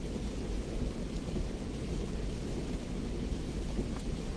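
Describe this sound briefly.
Steady in-cabin rumble of a Daihatsu Terios driving on a wet road in the rain: a low road and engine drone with the hiss of rain and spray on the body and windscreen.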